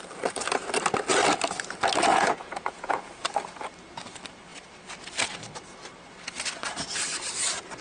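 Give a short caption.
A clear plastic blister pack and its cardboard backing being handled and pulled apart.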